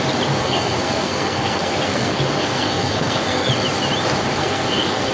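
Steady background hiss with short, faint, high chirps of small birds scattered through it.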